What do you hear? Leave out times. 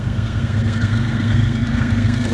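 MBTA HSP46 diesel locomotive's engine rumbling with a deep hum as it moves a commuter train away.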